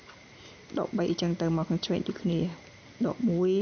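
A man speaking in short phrases, with a pause at the start, over a steady high-pitched whine in the background.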